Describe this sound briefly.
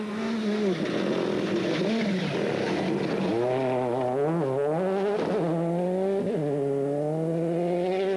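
Rally car engine at full throttle on a gravel stage, its pitch climbing and dropping through quick gear changes as the car passes.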